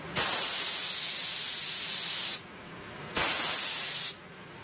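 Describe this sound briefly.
Gravity-feed spray gun spraying paint, its air hissing in repeated bursts as the trigger is pulled and released.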